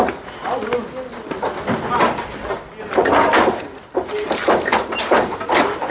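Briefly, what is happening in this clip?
People talking in the background, with no clear words.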